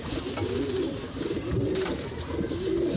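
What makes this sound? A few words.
pigeon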